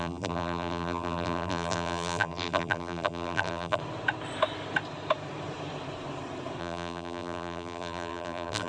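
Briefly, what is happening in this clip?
Inside the cab of a moving Volvo FH truck: the engine and road noise drone steadily.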